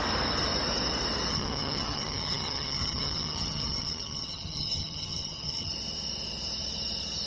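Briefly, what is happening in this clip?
Crickets and other night insects trilling steadily in a high-pitched chorus.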